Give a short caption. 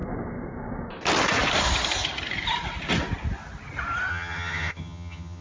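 Electric radio-controlled trucks accelerating, their motors whining and rising in pitch in three spells that cut off abruptly, with sharp knocks from jumps and landings. In between, the sound is duller and more muffled.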